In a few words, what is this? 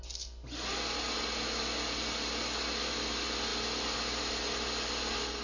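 pressure washer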